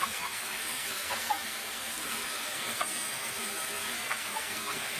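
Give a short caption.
Corded jigsaw cutting through a wooden plank, its motor whine wavering as the blade works the wood.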